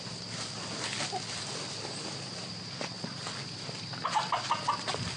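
A hen clucking: a quick run of about five short clucks around four seconds in.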